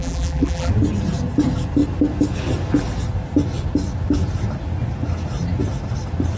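Dry-erase marker writing on a whiteboard: a faint run of short strokes and taps as letters are written, thinning out in the last couple of seconds.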